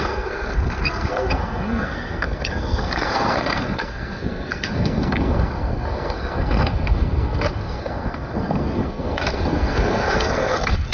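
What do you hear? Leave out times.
Skateboard wheels rolling over smooth concrete, with several sharp clacks of tail pops and board landings.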